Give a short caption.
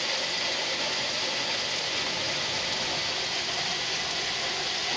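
Torrential rain pouring down onto pavement, hedges and rooftops.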